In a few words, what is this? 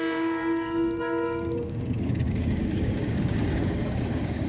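train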